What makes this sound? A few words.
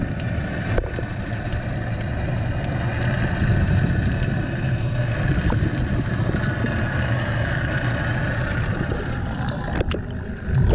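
underwater bubbles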